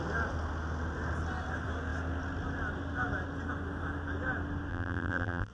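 Outdoor site sound: a steady rumbling noise with faint voices, and a steady engine hum joining about one and a half seconds in; it cuts off abruptly near the end.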